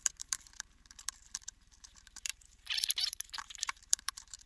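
Small, sharp, irregular plastic clicks and ticks as fingers pry at the snap-in tabs of a WD Elements external hard drive's plastic enclosure, with a brief scrape about three seconds in. The clicking is the case's tabs beginning to come free.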